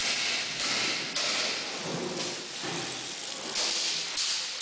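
Running tap water splashing onto gloved hands and headed and gutted silver smelt as they are rinsed in a steel trough. It comes as about eight sudden hissing gushes, each with a small knock at the start and dying away within half a second.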